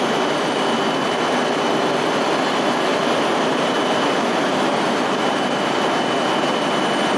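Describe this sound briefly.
E5 series Shinkansen train humming at the platform: a steady rushing hum with a faint high whine running through it.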